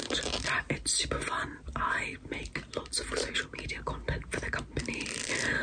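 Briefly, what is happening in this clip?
Whispered talking mixed with quick clicks and taps of long fingernails on handheld beauty items, among them a gold makeup compact.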